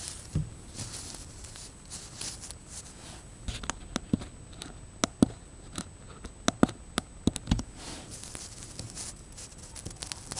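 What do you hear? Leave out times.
Rustling and scraping handling noise in bursts.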